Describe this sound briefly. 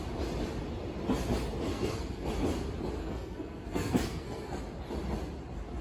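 A freight train's container wagons passing at speed.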